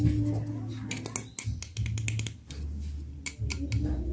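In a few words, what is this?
toy handling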